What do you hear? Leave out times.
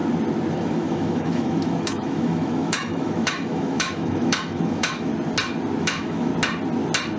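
Hand hammer striking a red-hot steel tomahawk blade on an anvil, drawing it out to a taper with the hammer face.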